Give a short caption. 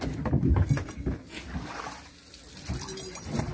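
Oil palm fruit bunches thudding and rustling as they are pitched up into a dump truck's bed and dragged with spiked poles: irregular knocks.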